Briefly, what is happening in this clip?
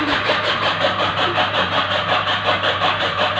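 An engine running steadily with an even, pulsing beat.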